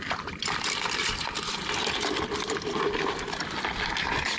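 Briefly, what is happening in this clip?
A few faint clicks of metal crab tongs and a plastic bucket.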